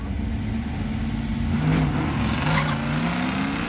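Camaro ZL-1 tribute's all-aluminium 427 V8 accelerating hard down a drag strip, its exhaust note rising steadily in pitch.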